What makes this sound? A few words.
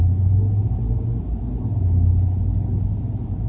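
rumble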